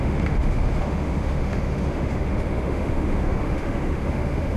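Cars driving slowly past, a steady rumble of engines and tyres.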